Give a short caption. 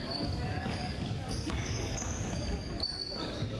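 Basketball being dribbled and bounced on a hardwood gym floor, with short high sneaker squeaks and many knocks as players run the court. Spectators' voices carry through the echoing gym.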